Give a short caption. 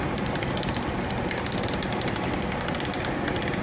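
Blue masking tape being peeled off a motor rotor's freshly painted windings: a dense crackling as the tape pulls free.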